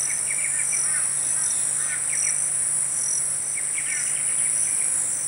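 Steady high-pitched insect chorus, with short bird chirps breaking in several times.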